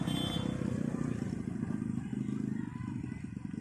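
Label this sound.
go-kart engine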